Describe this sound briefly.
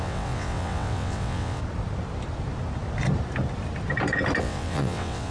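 Clicks and ratcheting of a cast-zinc Master Lock trailer coupler lock being worked into its locked position.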